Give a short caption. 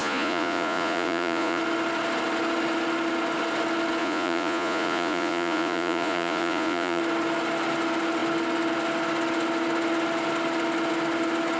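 1956 Herbert No. 4 capstan lathe running, a steady mechanical hum with a whine of several fixed tones.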